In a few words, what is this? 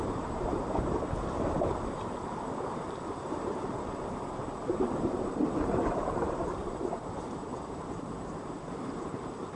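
ocean waves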